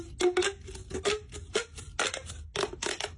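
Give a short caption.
Corrugated plastic pop tubes squeezed and stretched in the hands, their ridged sections snapping open and shut in a quick string of sharp clicks and pops.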